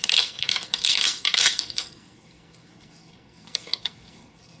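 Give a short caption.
3D-printed PLA support being pried and snapped off a printed part.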